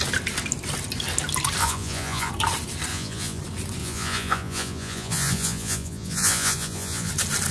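Water dripping and splattering into the sink as gloved hands wring brine out of salted napa cabbage, in short irregular drips and squelches. About five and a half seconds in, a crinkly rustle takes over.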